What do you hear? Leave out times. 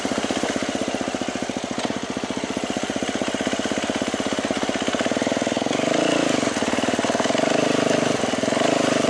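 Enduro dirt bike engine running as the bike is ridden, at a mostly steady pitch and level.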